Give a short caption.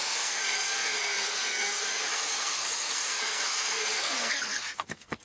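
Handheld electric paddle mixer whining as it stirs a bucket of mortar, its motor pitch wavering with the load of the thick mix.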